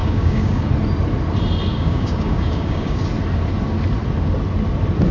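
Car driving slowly through city traffic, heard from inside the cabin: a steady low drone of engine and road noise.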